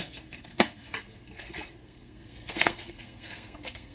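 Thin cardboard mailer box being folded by hand: a few sharp clicks and taps as the flaps crease and tuck in, the loudest just under a second in and again near three seconds.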